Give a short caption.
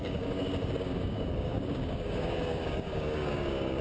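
Dirt bike engine running hard, the pitch climbing and dropping with each gear change, over a steady rush of wind.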